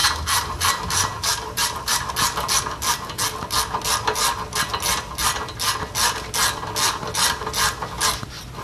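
Ratchet wrench clicking steadily, about three to four clicks a second, as a 10 mm bolt holding the parking brake cable is backed out of the rear brake backing plate; the clicking stops near the end.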